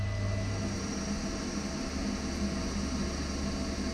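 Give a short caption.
CNC lathe OD turning a 6061-T6 aluminium bar.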